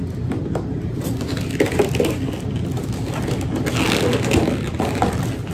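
Cardboard gift box being handled: faint rubbing, scraping and a few light taps as a box is worked against its tight cardboard sleeve.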